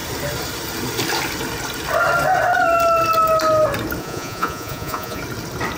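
A rooster crowing faintly: one long call about one and a half seconds in, lasting nearly two seconds and falling slightly in pitch, over quiet room sound with a few faint ticks.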